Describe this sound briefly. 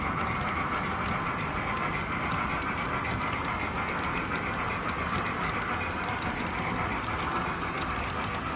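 H0-scale model freight train running past.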